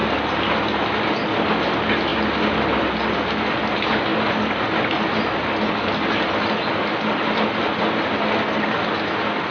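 Heavy rain falling steadily: a dense, even hiss with scattered individual drop ticks.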